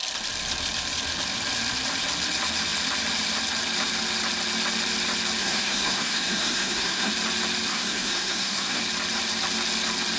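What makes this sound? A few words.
lathe motor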